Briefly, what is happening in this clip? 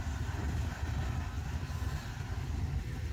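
Several racing snowmobile engines, two-strokes, running together at warm-up in a loud, rough, steady rumble.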